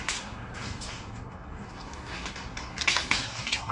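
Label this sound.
footsteps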